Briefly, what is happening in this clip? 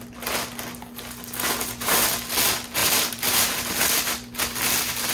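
Thin clear plastic bag crinkling and rustling as it is worked off a potted plant.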